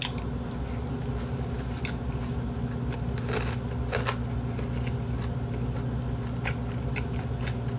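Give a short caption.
Close-up eating sounds: a person chewing boiled pork with chopsticks, with scattered short wet clicks and smacks through the whole stretch, over a steady low hum.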